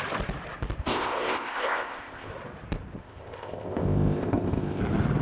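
AH-1Z Viper attack helicopter weapons fire: two dense bursts of rapid shots, then a single sharp crack. From about four seconds in, a steady low helicopter rumble takes over.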